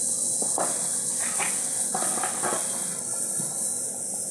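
Lentils boiling in water in an iron kadhai over a wood fire: a steady bubbling hiss, with a few short, faint sounds scattered through it, the sharpest a click about a second in.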